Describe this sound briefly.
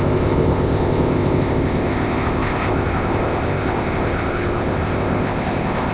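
Yamaha Ténéré 700's 689 cc parallel-twin engine running steadily on the move, under a constant wash of wind and road noise.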